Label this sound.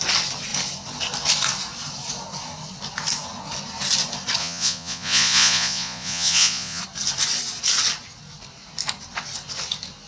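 leaves rustling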